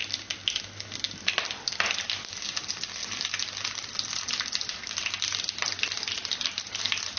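Cumin seeds, mustard seeds and whole spices sizzling in hot ghee and oil for a tadka: a steady frying hiss full of quick crackling pops.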